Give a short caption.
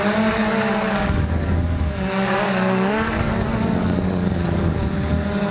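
XK Detect X380 quadcopter's electric motors and propellers running, heard from its own onboard camera, the pitch wavering up and down as the throttle changes while it flies.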